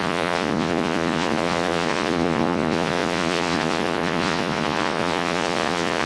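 Steady rush of wind on the microphone with road noise from a vehicle moving along a wet road.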